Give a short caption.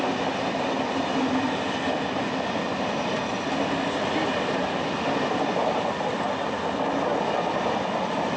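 Electric locomotive hauling passenger coaches approaching and passing at speed: its rolling noise grows steadily.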